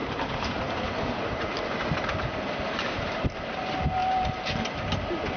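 Continuous peanut fryer running: a steady mechanical rumble from its drive and stainless mesh conveyor belt, with scattered light clicks and clinks.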